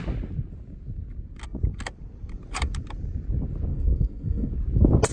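Two suppressed rifle shots from a .260 Remington with a 24-inch barrel and an 8-inch Maverick 6.5 mm suppressor, one at the very start and one about four and a half seconds in. Each is a sharp crack with a short fading tail, metering about 127 dB at the shooter's ear. A few sharp clicks fall between the shots.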